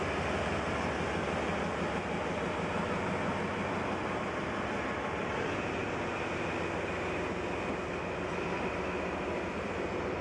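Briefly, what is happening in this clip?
DE10 diesel-hydraulic locomotive pulling out with a ten-car train in tow.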